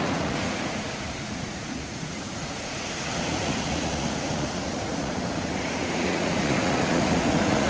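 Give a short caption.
Small sea waves breaking on a sandy beach and washing up the shore.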